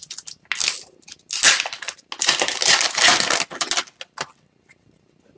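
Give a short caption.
Foil wrapper of an Upper Deck Series 2 hockey card retail pack being torn open by hand: a soft rustle as the pack is picked up.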